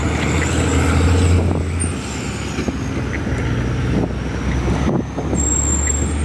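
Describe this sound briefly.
Heavy diesel trucks' jake brakes (compression-release engine brakes) in several back-to-back clips, each a loud, low, rapid rattle that stops at an abrupt cut. A faint high whine glides down and back up behind the later clips.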